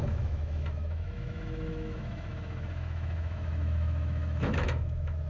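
Garbage truck engine running steadily, with one loud sharp crack about four and a half seconds in as trash is crushed in the hopper.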